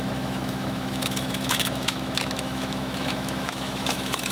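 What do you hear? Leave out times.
Sailboat's auxiliary engine running steadily under way, a low even hum.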